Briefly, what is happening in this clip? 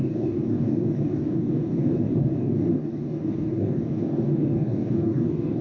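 Steady cabin noise of a Boeing 777-200 climbing after takeoff, its Pratt & Whitney engines and the rushing airflow heard from an economy window seat: an even, low rumble that does not change.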